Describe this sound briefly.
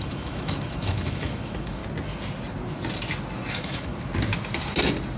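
Hard plastic model-kit sprue being handled and laid on a cutting mat: light scattered clicks and rustles.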